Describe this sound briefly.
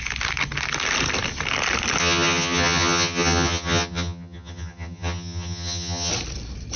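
A bag crinkling and rustling as it is opened and handled.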